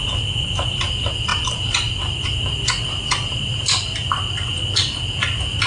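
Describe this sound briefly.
Chewing, with scattered sharp clicks of chopsticks against the bowl and pan. Under it run a steady high-pitched insect trill and a low hum.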